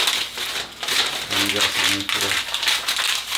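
Packaging crinkling and rustling in hands as a parcel is unwrapped, in irregular crackly bursts, with a few words of speech partway through.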